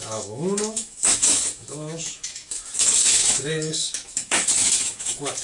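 Makedo Roller-up's toothed wheel rolled firmly over corrugated cardboard, scraping and clicking in several short strokes as it perforates a cutting line. A man's voice talks over it.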